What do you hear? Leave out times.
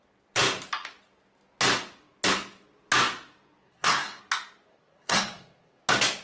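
Hammer striking the keys of an Olivetti Lettera 25 portable typewriter again and again: several dozen sharp cracks in irregular runs, some in quick clusters, with short pauses between. Some blows trail a brief rattle, and the blows are knocking keycaps askew.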